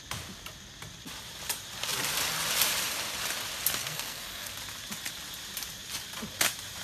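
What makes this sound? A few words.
fire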